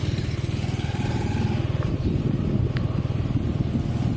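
Small motorcycle engine running at a steady cruise, heard from on the bike, a low even drone with road and wind noise.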